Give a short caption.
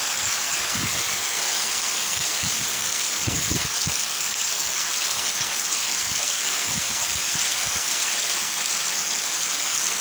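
Steady wind-driven rain falling, with a few brief low thumps scattered through it.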